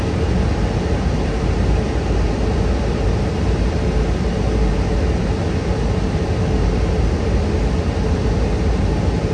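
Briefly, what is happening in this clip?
Cabin noise inside a Boeing 717 airliner: a steady, unbroken rush of engine and airflow noise, heaviest in the low end, with a faint steady hum.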